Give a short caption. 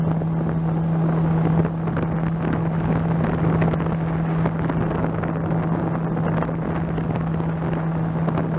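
Boat's outboard motor running at a steady cruising speed under way, one constant engine drone, with wind buffeting the microphone.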